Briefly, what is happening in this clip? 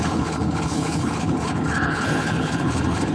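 A live rock band's amplified drone: a dense, steady wash of electric guitar and bass noise through the amps, with held low tones and no clear beat.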